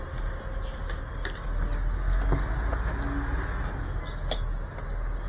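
Outdoor city ambience: a steady low rumble with birds chirping now and then, and a single sharp click about three-quarters of the way through.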